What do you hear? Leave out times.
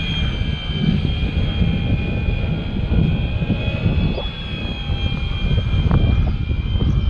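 Motor and propeller of a foam RC model F6F Hellcat running in flight, a steady high whine that wavers slightly in pitch, over a low rumble.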